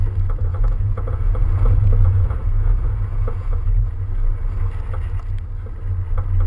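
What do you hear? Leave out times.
Heavy low rumble of wind buffeting and road noise on a camera mounted outside a car driving through a snowy cone slalom.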